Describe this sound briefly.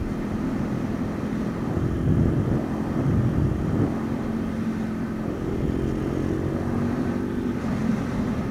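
MRF 140 RC pit bike's single-cylinder four-stroke engine running at a steady pace under way, heard from the rider's position.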